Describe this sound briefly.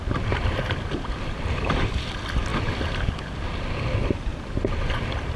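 Water lapping and sloshing against a plastic kayak hull, with low wind rumble on the microphone. A few sharp knocks stand out.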